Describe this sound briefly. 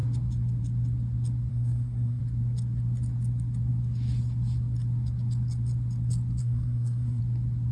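Hamster nibbling cucumber: faint, scattered small crunchy clicks and rustles, over a steady low hum that is the loudest thing throughout.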